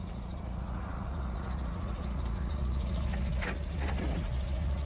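A vehicle being driven: a steady low engine and road rumble that grows louder, with a few short, brief sounds in the second half.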